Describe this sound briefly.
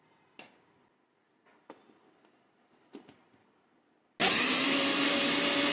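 Electric blender running on milk, ice cubes, mango and ice cream.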